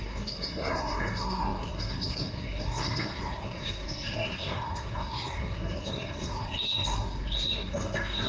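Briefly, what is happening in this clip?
Recorded chorus of many birds chirping and calling.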